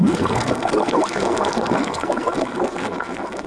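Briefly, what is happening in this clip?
Bubbling water.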